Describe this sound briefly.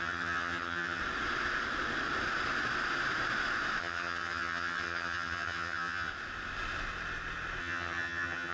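ATV engine running as the quad rides along a gravel trail, with wind noise on the camera microphone.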